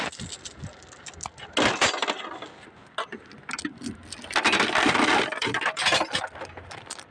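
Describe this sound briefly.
Heavy steel lifting chains clanking and rattling on a steel truck bed, in several bursts of metallic clinks.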